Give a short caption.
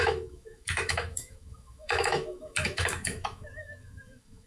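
Keystrokes on a computer keyboard.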